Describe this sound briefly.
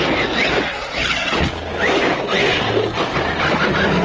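Brushless RC monster truck driving hard on concrete: the motor whines up and down with the throttle while the tyres scrub and squeal.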